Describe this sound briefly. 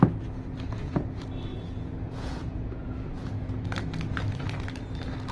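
Clear plastic wrapping crinkling as items in a gift box are handled.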